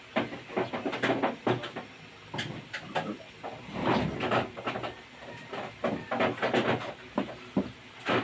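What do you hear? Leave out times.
Irregular sharp clicks and clattering knocks, some coming in quick clusters of several strokes, over a low steady background.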